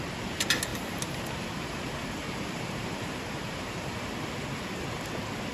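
A river running steadily over stones, with a few light clicks about half a second in.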